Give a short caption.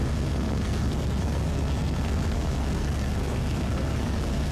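Helicopter engine and rotor noise heard inside the cabin in flight: a loud, steady drone with a strong low rumble.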